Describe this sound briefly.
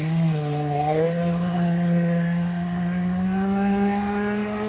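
Jet ski engine running at speed with a steady whine.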